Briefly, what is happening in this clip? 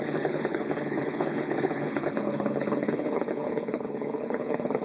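Kawasaki H2 Mach IV 750's air-cooled three-cylinder two-stroke engine idling steadily. It has been rebuilt with a new crankshaft and has just been fired up, not yet tuned.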